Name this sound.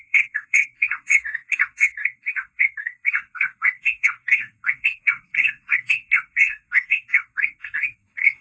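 bulbul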